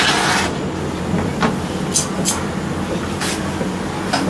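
Domestic gas stove burner being lit under an aluminium pot: a short hiss as the gas catches, then a low steady burner hiss with a few light clicks and knocks from the knob and pot.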